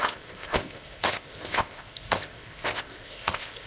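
Footsteps on a pebble beach, stones crunching underfoot about twice a second.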